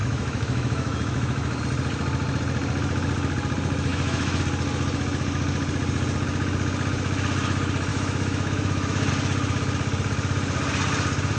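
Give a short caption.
Motorcycle engine running steadily as the bike is ridden, an even low engine note with no change in speed.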